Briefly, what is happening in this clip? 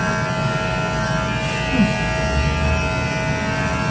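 Electric pet hair clippers running steadily with an even hum while trimming a small dog's fur.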